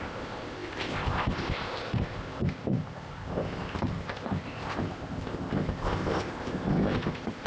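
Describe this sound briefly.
Wind buffeting the microphone over small waves lapping at the shore, with irregular knocks and thumps as a kayak is run up onto the sand and handled.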